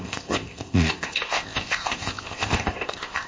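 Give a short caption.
People chewing crisp fresh vegetables, herbs and grilled pork close to the microphone: irregular crunching and chewing.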